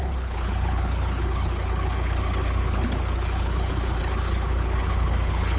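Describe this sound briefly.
Allis-Chalmers 6080 tractor's diesel engine running, heard from the operator's seat.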